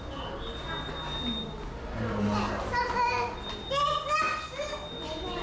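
Chatter of several voices, with high-pitched excited voices calling out between about two and a half and four and a half seconds in, over a thin, steady high whine.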